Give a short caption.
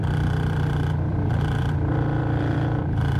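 Harley-Davidson Milwaukee-Eight 117 V-twin with a Stage 2 tune running steadily under way on a Low Rider S. The engine speed rises and falls slightly as the bike cruises along the road.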